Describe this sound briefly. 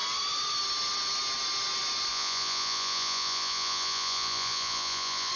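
Brushless motors of a Cinelog35 FPV drone whining at a steady high pitch under throttle.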